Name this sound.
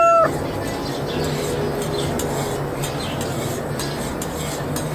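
rooster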